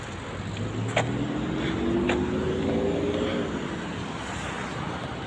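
Roadside traffic with a passing motor vehicle's engine, its pitch rising slowly from about a second in, then dropping away shortly before the four-second mark. Two short clicks about one and two seconds in.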